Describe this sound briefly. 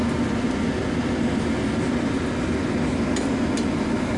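Steady rushing hum of a kitchen stove at work under a pot of simmering bamboo shoots.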